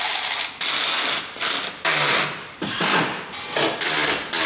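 Ratchet clicking in short, quick strokes, roughly two a second, as the fender liner screws are snugged up.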